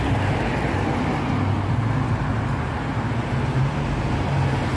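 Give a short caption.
Road traffic on a town street: cars driving past one after another, their tyre and engine noise swelling and fading with each pass over a low steady rumble.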